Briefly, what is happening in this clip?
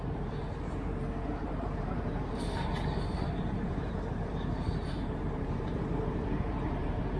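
Steady low rumble and hum of a large tanker ship's engines as it passes close by.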